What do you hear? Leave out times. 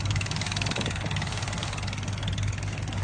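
Motorboat engine running steadily with a low, even drone.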